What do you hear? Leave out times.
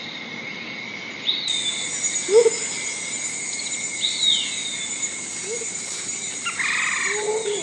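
Outdoor ambience of animal calls.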